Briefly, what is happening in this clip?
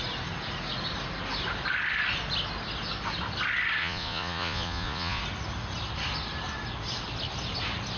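Small birds chirping and twittering throughout.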